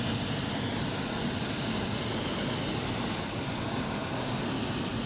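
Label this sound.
balloon burner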